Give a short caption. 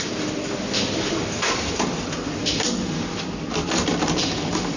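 Sharp mechanical clicks inside a traction elevator car as its push buttons are pressed, over a steady low hum.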